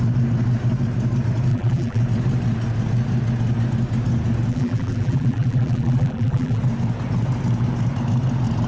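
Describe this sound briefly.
1969 Dodge Charger's V8 engine idling steadily.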